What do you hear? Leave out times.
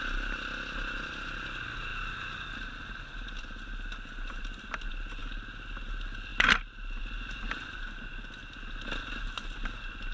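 Enduro dirt bike engine running steadily as it rides a rocky forest trail.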